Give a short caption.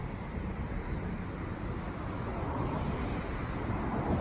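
Steady road traffic noise: a continuous hiss and rumble of passing vehicles.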